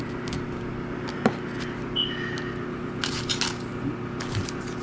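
Trading cards being handled and set down on a table: a few light clicks and a short rustle about three seconds in, over a faint steady hum.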